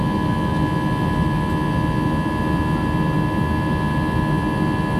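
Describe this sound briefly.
Airbus A320-200 cabin noise during the climb after takeoff: a steady engine drone with a low rumble and steady high whining tones over it.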